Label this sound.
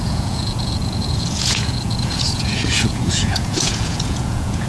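ambience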